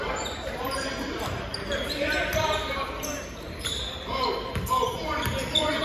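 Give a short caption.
A basketball bouncing on a hardwood gym floor during a game, with indistinct shouts and voices echoing in the hall.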